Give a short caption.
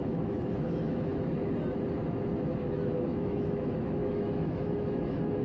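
Airliner cabin noise: a loud, steady rush of engine and airflow noise with a steady hum on top.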